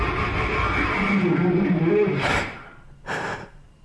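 A person breathing hard and gasping. A low, wavering voiced sound comes in about a second in, then sharp breaths follow in the second half.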